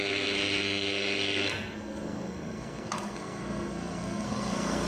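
Repaired spin-dryer motor from a Polytron washing machine running on the bench with a steady electrical hum, now running smoothly. The hum stops abruptly with a click a little under two seconds in, and a second click follows about a second later.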